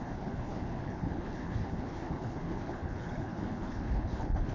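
Steady wind noise on the microphone, an even low rumble that does not let up.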